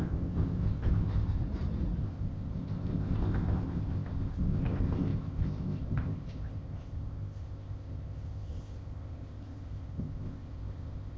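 Running noise inside an X'Trapolis electric multiple unit moving at speed: a steady low rumble of wheels on rail, with scattered clicks as the wheels cross rail joints and points, swelling loudest about three to five seconds in.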